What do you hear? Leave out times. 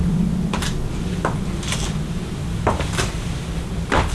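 Stiletto heels of black platform leather boots clicking on a wooden floor in slow, irregular steps, about a dozen sharp clicks, over a faint low hum.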